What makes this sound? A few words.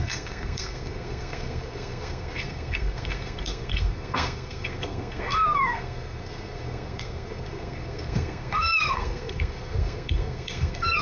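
kitten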